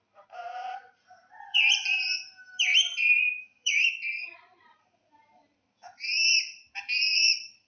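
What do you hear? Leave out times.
Rose-ringed parakeet mimicking human speech, saying a name. In between it gives loud, shrill screeches in three bursts, the last a quicker run of falling squawks.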